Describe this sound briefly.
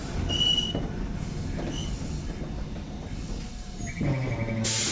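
Keifuku Electric Railroad Mobo 621-type tram car running on its track, wheels rolling and clattering under the cab, heard from inside the rear cab.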